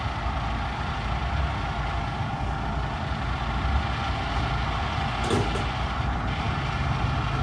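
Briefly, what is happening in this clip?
Heavy engine running steadily.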